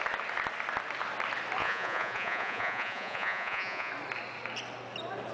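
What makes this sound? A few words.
table tennis ball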